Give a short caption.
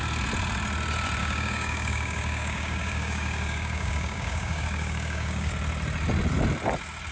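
Farmtrac 60 Valuemaxx tractor's diesel engine running under load while pulling an 18-disc harrow.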